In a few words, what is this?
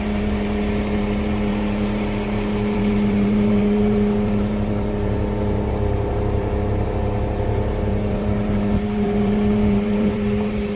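truck engine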